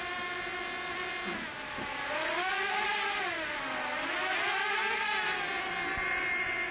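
An engine running with a steady drone, its pitch rising and falling twice about halfway through.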